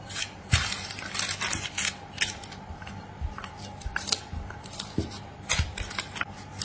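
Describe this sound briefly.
Baking paper crinkling and rustling in short, irregular crackles as hands press a sheet of shortcrust pastry into a tart tin, over a faint steady hum.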